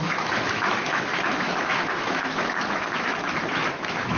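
Audience applauding: many people clapping, starting abruptly and tapering off near the end.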